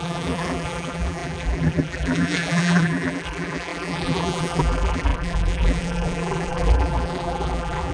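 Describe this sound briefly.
Street traffic: cars and trucks driving past with a steady rush of tyre and engine noise.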